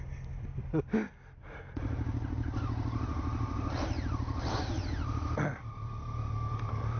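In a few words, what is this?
motorcycle engine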